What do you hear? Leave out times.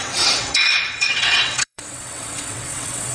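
Whole spices frying in hot ghee in a hammered metal kadhai, with a faint steady sizzle.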